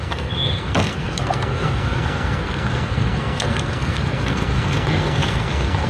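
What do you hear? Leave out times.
Street traffic rumbling steadily.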